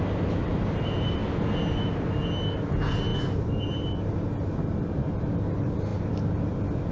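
Door-closing warning of a DB class 442 (Bombardier Talent 2) electric multiple unit: five short high beeps about two-thirds of a second apart, over the train's steady low interior hum. A brief rush of noise comes with the fourth beep.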